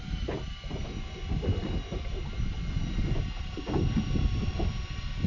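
Wind buffeting the microphone at sea, a low uneven rumble, with a few short knocks or grunts about half a second in and near the end.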